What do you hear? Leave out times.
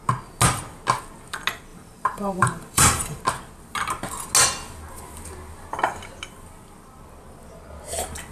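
Kitchen utensils and dishes knocking and clinking on a counter during food preparation, a string of separate sharp clicks.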